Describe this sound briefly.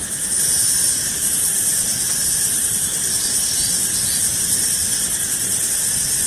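Insects droning steadily at a high pitch.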